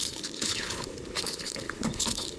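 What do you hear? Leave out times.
A small barracuda flopping on wooden pier planks, making a series of sharp knocks, with rustling bursts in between.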